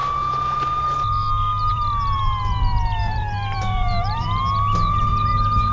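Police car siren wailing: a tone that rises quickly, holds, then slides slowly down before rising again, about every four seconds. A low steady hum comes in underneath about half a second in.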